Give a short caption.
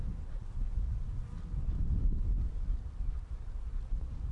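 Honeybees buzzing around an opened beehive as its wooden boxes and frames are lifted off.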